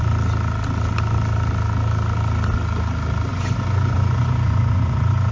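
Motorboat engine running at a steady speed: a constant low drone with a faint steady whine above it, getting slightly louder about three and a half seconds in.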